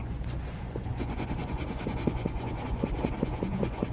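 Grey coloured pencil shading on a paper drawing pad, a faint scratching in quick, even strokes, about five a second, that become distinct about two seconds in.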